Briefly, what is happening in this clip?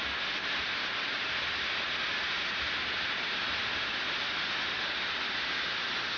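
Steady rush of water from a hose pouring into a pulp mill's secondary clarifier, churning the solid sludge on its surface to liquefy it.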